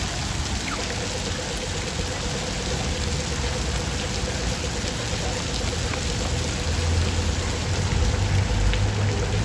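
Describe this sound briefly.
Tram rolling along street tracks with heavy low rumble and wind buffeting on the microphone.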